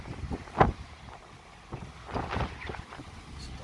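Strong wind gusting across the microphone in uneven buffets, with a low rumble underneath.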